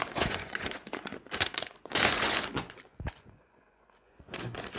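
Plastic MRE packaging crinkling and rustling in irregular bursts as it is handled, loudest about two seconds in, with a short pause around four seconds.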